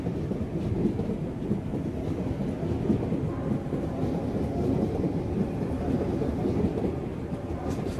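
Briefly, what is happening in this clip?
Waratah electric train pulling out alongside the platform.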